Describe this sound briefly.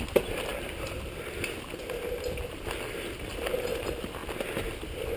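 Mountain bike being ridden over a dirt singletrack: tyre noise and drivetrain rattle.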